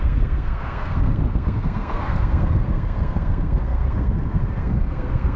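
Boeing 747-400 freighter's four jet engines rumbling as it climbs away after takeoff, with gusts of wind buffeting the microphone.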